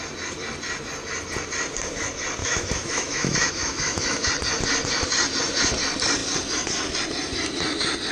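OO gauge model steam locomotive and goods wagons running along the track: a steady whir with a fast, even ticking, growing louder about three seconds in as the train nears and passes.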